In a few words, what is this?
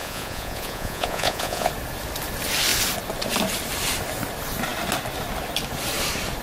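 water splashing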